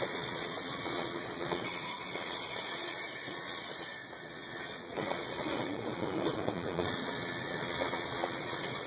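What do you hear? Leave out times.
Freight train boxcars rolling steadily past on a curve: a continuous rumble of steel wheels on rail, with scattered clicks and a high wheel squeal from the curve.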